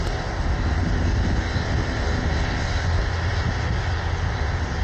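Twin-engine jet airliner on the runway: a steady jet engine noise with a deep rumble underneath.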